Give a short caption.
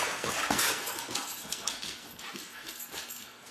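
A dog making noises as it noses a latex balloon across a wooden floor.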